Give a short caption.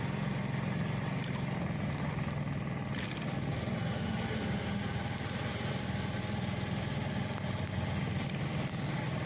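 Vehicle engine running steadily at cruising speed with road noise, heard from inside the moving vehicle: an even, low drone that holds throughout.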